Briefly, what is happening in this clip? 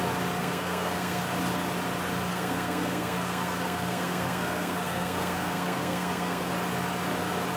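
Steady background hum: a low constant tone with a fainter higher tone above it, over an even hiss, with no speech.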